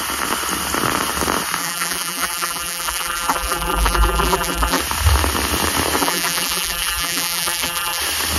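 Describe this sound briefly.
A dark carbonated soft drink poured over ice cubes in a glass, fizzing with a steady faint hiss and lots of small crackles from the ice.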